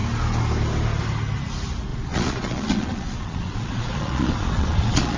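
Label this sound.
vehicle engine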